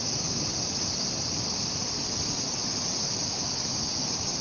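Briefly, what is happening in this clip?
A steady, high-pitched insect chorus over a low outdoor background rumble.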